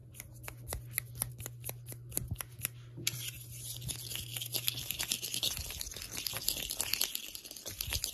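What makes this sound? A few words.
plastic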